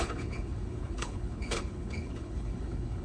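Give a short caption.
Steady low drone of running air-handling equipment, with scattered sharp clicks and knocks from hand tools on a metal duct smoke detector housing as its cover comes off and its wires are worked.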